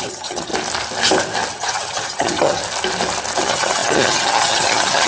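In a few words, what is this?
frying food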